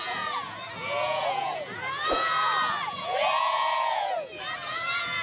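A large group of children shouting together in repeated chanted shouts, each about a second long with short gaps between. A single sharp knock sounds about two seconds in.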